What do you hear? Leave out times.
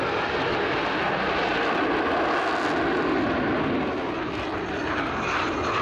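Dassault Rafale C's twin Snecma M88 turbofan jet engines, a continuous loud roar as the fighter flies its display turns.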